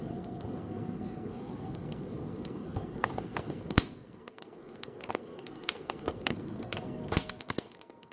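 Gas stove burner flame rushing steadily under a poblano pepper charring directly on the burner, with sharp crackles and pops from the blistering skin, thickest in the second half. The flame's rush eases a little about halfway.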